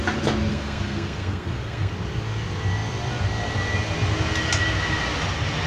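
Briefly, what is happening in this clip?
Steady low mechanical hum.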